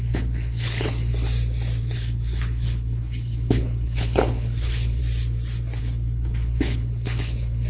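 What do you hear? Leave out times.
Chunks of blue-dyed baking soda being crumbled and crushed by hand, making many short, crisp crunches, over a steady low hum.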